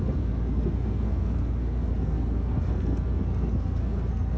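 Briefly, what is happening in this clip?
Steady low rumble of a moving ferry heard from its open deck: the engine's drone mixed with wind on the microphone.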